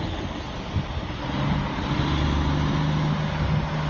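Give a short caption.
Diesel tri-axle dump truck driving toward and past at close range: a steady engine drone that grows louder.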